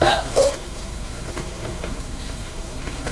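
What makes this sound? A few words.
dog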